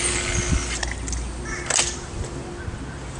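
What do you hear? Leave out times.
Dogs barking in the neighbourhood, a few short barks.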